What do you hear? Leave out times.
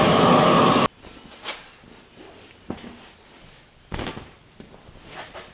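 Wire-feed welder arc crackling and sizzling as nickel 55 wire is laid on a preheated cast-iron Dana 60 differential housing.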